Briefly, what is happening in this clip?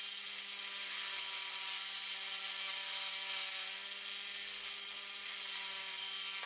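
Small electric drill running steadily as its 3 mm bit bores into an 8 mm ruby ball.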